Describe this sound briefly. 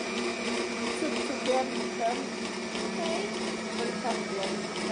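Electric stand mixer running steadily at speed, whipping egg whites for a sponge cake.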